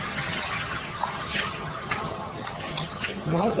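Steady background hiss with scattered sharp clicks, then a voice starting near the end.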